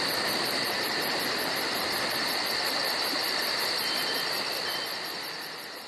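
Insects chirping in a fast, even pulse of about five a second over a steady high hiss, fading out near the end.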